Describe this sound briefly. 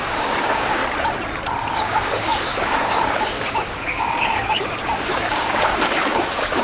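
River ambience: water sloshing and splashing around hippos, with many birds chirping throughout.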